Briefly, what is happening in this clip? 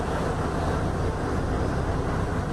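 Mercedes-Benz OF-1519 city bus heard from inside the cabin: its front-mounted diesel engine running under way with road and traffic noise, the engine note shifting as the bus moves through traffic.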